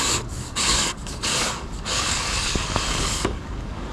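Clothing rustling and rubbing against a body-worn camera as the wearer leans and moves, in four hissy bursts, the longest lasting over a second near the end.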